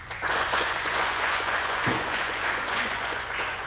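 Audience of seated guests applauding. Many hands clap together, starting just after the beginning and dying away near the end.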